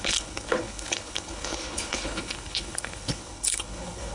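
Close-up mouth sounds of a person chewing chocolate cake: short wet smacks and clicks. A louder sip from a mug of tea comes near the end.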